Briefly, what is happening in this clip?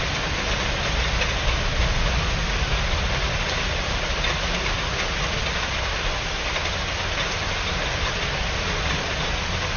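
Steady rain falling in a thunderstorm.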